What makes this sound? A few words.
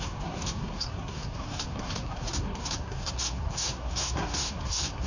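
spray bottle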